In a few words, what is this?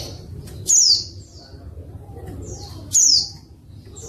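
white-eye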